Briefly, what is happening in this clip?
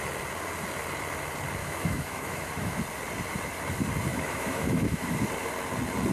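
DJI Matrice 300 quadcopter's propellers whirring steadily as it hovers and manoeuvres, with a constant high tone.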